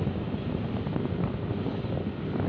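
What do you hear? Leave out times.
Steady wind rushing over the microphone on a moving motorcycle, with a low rumble of the ride beneath it.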